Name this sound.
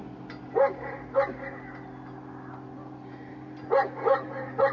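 jeep engine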